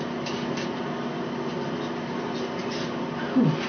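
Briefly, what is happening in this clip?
Steady low hum of a small tiled bathroom.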